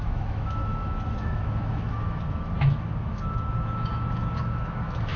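Spritzing meat in a barrel smoker: light clicks and clinks of steel hanger hooks and a hand spray bottle, one louder clank about three seconds in, and a short spray hiss near the end, over a steady low hum.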